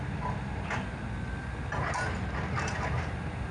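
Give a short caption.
Volvo crawler excavator's diesel engine running steadily, with scattered sharp knocks and clanks as the hydraulic breaker is moved about the rock.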